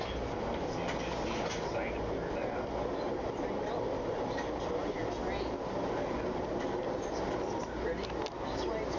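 Steady running rumble of an Amtrak Capitol Limited passenger car rolling along the rails, heard from inside the car, with faint scattered clicks from the wheels and track.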